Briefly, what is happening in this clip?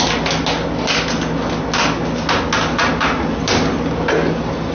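Vinyl wrap film crackling and ticking in irregular sharp clicks as it is handled and pressed around the edge of a refrigerator door, over a steady low hum.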